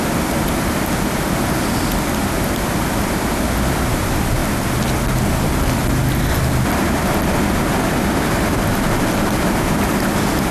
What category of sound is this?
Soundscapes > Indoors